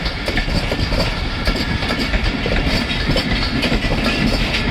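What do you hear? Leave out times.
Passenger train coaches rolling past on the rails, with a steady rapid clickety-clack of wheels over the track.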